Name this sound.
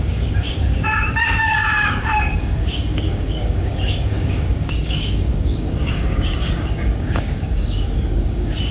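rooster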